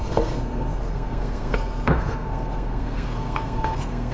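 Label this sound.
knife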